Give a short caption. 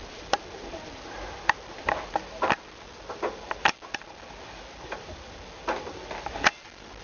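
A dozen or so sharp clicks and knocks at uneven intervals.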